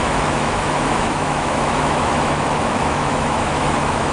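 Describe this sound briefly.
Steady machinery noise from a Zayer KF3000 CNC bed mill running.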